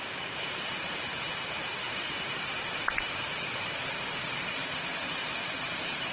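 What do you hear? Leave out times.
Steady hiss of a small waterfall spilling into a pond.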